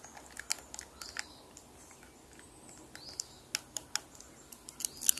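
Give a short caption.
Spoon stirring instant coffee in an enamel camp mug: faint, irregular clinks and taps against the mug.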